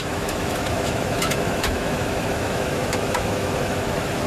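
Steady engine and airflow noise from a Boeing 737 full flight simulator's sound system, with only the remaining engine running after No. 2 was shut down. Several sharp clicks of cockpit switches being operated come through it, most in the first two seconds and two more a little past three seconds.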